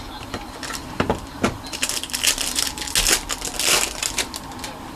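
Foil wrapper of a trading card pack being torn open and crinkled by hand: a run of irregular crackles from about a second in, loudest near the end, with two sharper tears.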